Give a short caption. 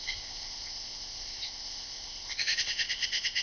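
Forest ambience.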